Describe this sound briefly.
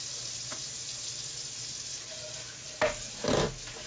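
A steady watery hiss, typical of a pot of crab broth simmering on the stove, over a low hum.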